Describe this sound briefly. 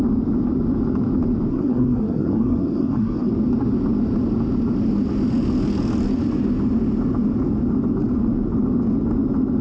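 Steady wind rumble on the microphone of a camera moving along on a bicycle, mixed with the tyres rolling over asphalt.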